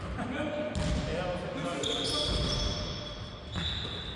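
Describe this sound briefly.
A basketball bouncing and dribbling on a hardwood gym floor, with repeated sharp strikes that echo around a large hall, mixed with players' voices calling out across the court.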